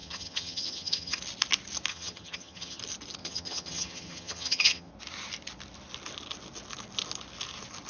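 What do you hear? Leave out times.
Hand work on the small metal parts of an Abu Garcia Ambassadeur 1500C baitcasting reel during maintenance.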